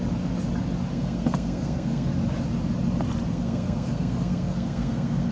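Steady outdoor background hum with a few faint clicks, after a brief dropout at the very start.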